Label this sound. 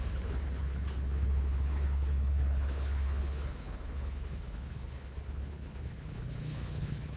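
road traffic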